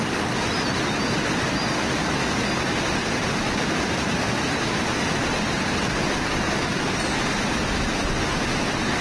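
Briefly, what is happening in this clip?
Steady rushing of a river pouring over a low waterfall and through whitewater rapids.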